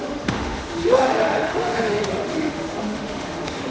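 Voices shouting in a large hall, with a single sharp smack about half a second in and a fainter click a little past two seconds.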